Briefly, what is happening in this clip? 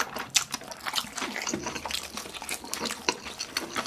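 Close-miked eating sounds of two people: wet chewing, lip smacks and bites into sauced fried chicken drumsticks.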